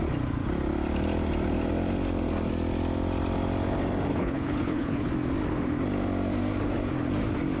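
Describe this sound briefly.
Honda CRF450RL's single-cylinder four-stroke engine under way on a dirt trail.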